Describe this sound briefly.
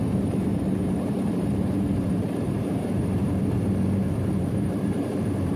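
Floatplane's engine and propeller drone steadily in cruise flight, heard from inside the cabin, with a faint steady high whine over the low hum.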